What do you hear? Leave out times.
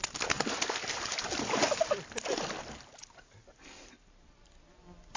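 Spinning fishing reel clicking and buzzing as a hooked bass is played in beside a canoe, with water splashing where the fish thrashes at the surface.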